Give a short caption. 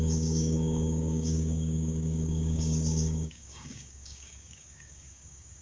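Engine of a boat passing on the river, a steady low drone growing louder as it approaches, under a high insect whine.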